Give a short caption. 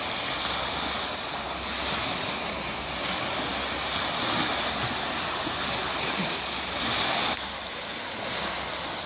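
Small waves breaking and washing up a sandy beach in a steady, surging hiss, with wind buffeting the microphone.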